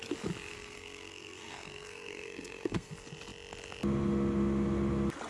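Small battery bait-bucket aerator humming steadily, with a few light knocks. About three and a half seconds in, a much louder, lower steady hum starts suddenly and cuts off a little over a second later.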